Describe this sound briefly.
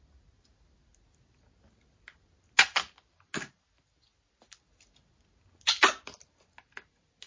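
Slime being mixed and squished by hand: scattered sticky clicks and wet squelching pops at irregular intervals.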